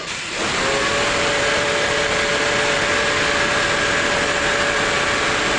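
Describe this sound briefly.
Pressure washer running, its pump motor humming steadily under the hiss of the water jet spraying onto an air-conditioner condenser coil to rinse the dirt out of the fins. It goes in three long spells with short breaks between.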